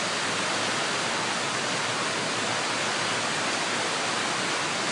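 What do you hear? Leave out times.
Floodwater of a swollen river rushing past, a steady, even rush of water.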